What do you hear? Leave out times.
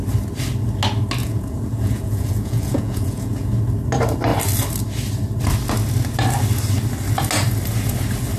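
Chapati frying in a hot pan with a light sizzle, a utensil now and then scraping and tapping against the pan.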